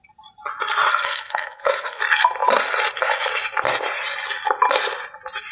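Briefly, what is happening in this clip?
A small metal tray scraping along and knocking against the rim of a ceramic bowl as diced pieces are pushed off it into minced pork, with a rustling scrape and several sharp clinks.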